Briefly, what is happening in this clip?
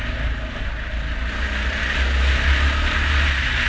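ATV engine running under way on a dirt trail, rising and falling with the throttle and easing off briefly a few times, with a heavy wind rumble on the microphone.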